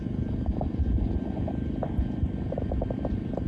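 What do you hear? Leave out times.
Steady low outdoor rumble, with a few dull thumps and several short, faint chirp-like notes.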